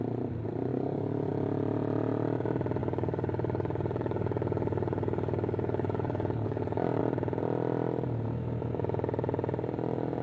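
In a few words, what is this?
motorcycle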